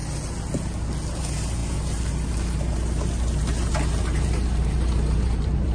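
Car engine running at low speed as the car reverses toward a trailer hitch, growing steadily louder as it comes closer.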